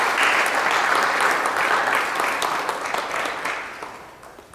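Audience applauding, a dense patter of many hands clapping that fades out about four seconds in.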